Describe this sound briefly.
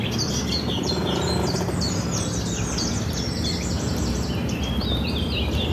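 Several small birds singing at once: a continuous run of short high chirps and trills, over a low, even background hum.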